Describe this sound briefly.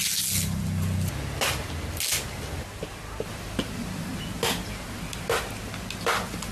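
Hatchet chopping and splitting small pieces of wood into kindling on a log.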